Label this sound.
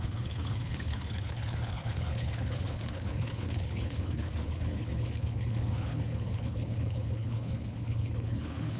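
race car engine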